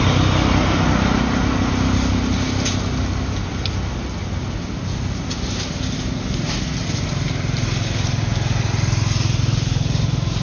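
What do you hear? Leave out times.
Motor vehicle engines running as a steady low hum.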